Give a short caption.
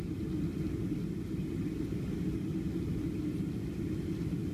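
Boeing 757-200 jet engines at takeoff thrust, heard from inside the cabin behind the wing: a loud, steady low rumble through the takeoff roll, liftoff and initial climb.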